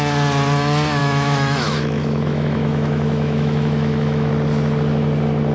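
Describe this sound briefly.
Two-stroke chainsaw revved up in about six surges while cutting limbs.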